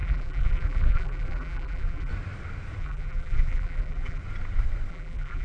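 Wind buffeting the microphone of a helmet-mounted camera on a mountain bike riding a dirt forest trail, with uneven low rumbling surges as the bike runs over the rough ground.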